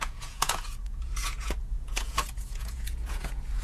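Clear plastic clamshell packaging crackling and clicking as it is pried open by hand, a string of short irregular clicks.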